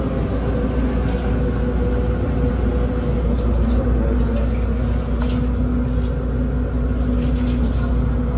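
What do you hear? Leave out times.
Steady background of a shop interior: a deep rumble with a steady hum over it and a few faint clicks.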